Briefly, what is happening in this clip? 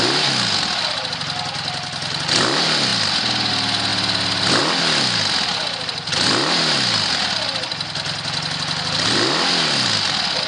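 BMW R80 GS air-cooled boxer twin idling through a Mass two-into-two stainless exhaust with its dB killers fitted.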